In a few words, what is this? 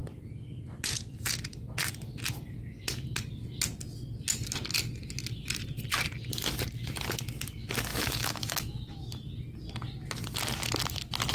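candy wrapper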